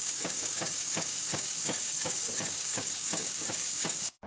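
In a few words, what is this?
power press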